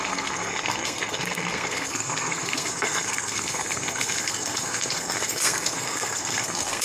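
A pot of beans and plantain bubbling at a steady boil. A spoon stirring it clicks sharply against the steel pot four times, the last two close together near the end.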